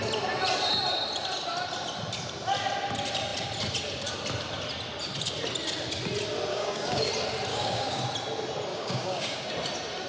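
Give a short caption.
Basketball game on a hardwood gym floor: a ball dribbling and bouncing, sneakers squeaking in short bursts, and players' indistinct shouts, all in a large gym hall.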